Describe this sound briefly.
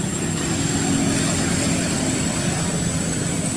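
Steady background hum from an engine or motor somewhere off-scene, with a thin, constant high-pitched whine above it.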